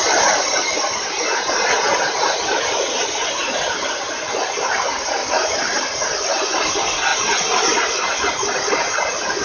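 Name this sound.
hair dryer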